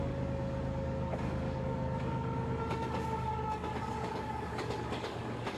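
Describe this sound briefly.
Freight train passing close by.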